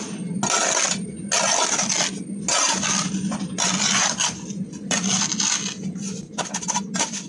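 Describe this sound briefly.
A hand scoop scrapes up sand and tips it into the narrow gap between two brick walls, over and over, in quick scraping and pouring strokes.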